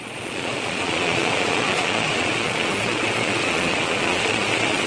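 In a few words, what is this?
noise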